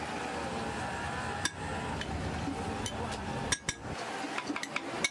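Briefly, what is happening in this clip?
Metal spatulas knocking and scraping on large iron dosa griddles.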